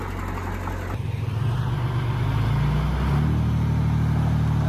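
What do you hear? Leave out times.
Diesel engines of a mini bulldozer and dump trucks running steadily.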